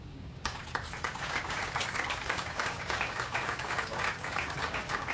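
Audience applauding: a crowd's clapping starts abruptly about half a second in and carries on steadily.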